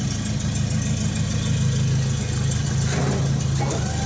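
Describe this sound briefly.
Fairmont A4-E railroad gang car's engine idling steadily.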